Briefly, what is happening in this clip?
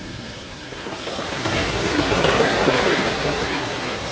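Ocean waves breaking and washing back.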